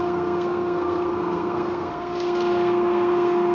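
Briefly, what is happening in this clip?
Homemade dust collector blower running with a steady, high-pitched whine from its spinning impeller.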